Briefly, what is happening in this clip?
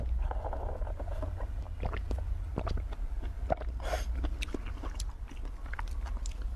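Close-miked eating: repeated crisp crunching bites and chewing of a crumb-coated fried snack, over a steady low hum.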